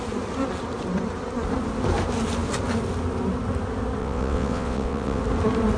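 Honeybee swarm buzzing: a faint, steady hum of many bees flying around a hive box just after being shaken into it, with a couple of faint taps about two to three seconds in.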